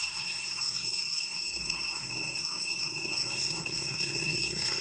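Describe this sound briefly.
Steady, high-pitched insect chorus droning without a break.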